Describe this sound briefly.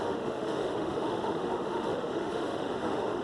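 R160 New York City subway train pulling out of the station and accelerating along the platform.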